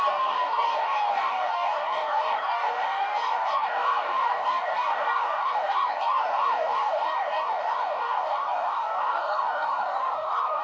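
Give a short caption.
Several ambulance sirens sounding at once as a column of ambulances passes.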